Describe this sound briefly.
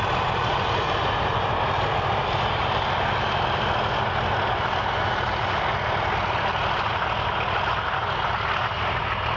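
Two English Electric Class 37 diesel locomotives passing under power, their V12 engines working hard.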